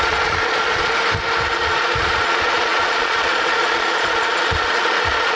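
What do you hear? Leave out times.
Metal lathe running steadily with a constant whine while a carbide boring bar cuts inside a spinning brass workpiece.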